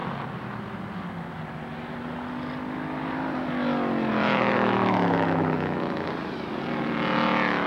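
Hobby stock race cars passing close by at speed. A car goes by about halfway through, its engine pitch falling as it passes, and a pack of cars follows near the end with a second falling sweep.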